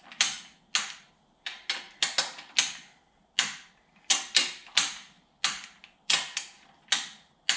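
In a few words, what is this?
ratchet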